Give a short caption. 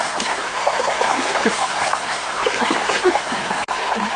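Shallow stream water running and trickling, with soft water movement as people wade through it.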